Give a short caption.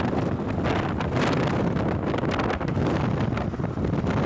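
Wind and road noise of a car driving at highway speed, a loud steady rush with uneven gusts buffeting the microphone.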